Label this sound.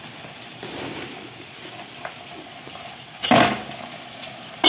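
plastic basin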